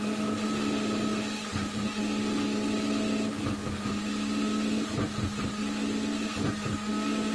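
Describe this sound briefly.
Countertop electric blender grinding a spice paste of garlic, onion, ginger and shallots.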